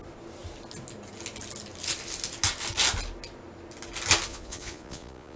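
Foil wrapper of a Panini Select football card pack being torn open and crinkled by hand. It makes several short crinkling rustles in a cluster around the middle and one more sharp crackle about four seconds in.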